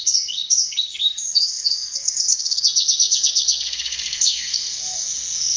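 Several birds chirping together: many short, high, falling chirps overlap throughout. A fast trill of rapidly repeated notes comes in the middle.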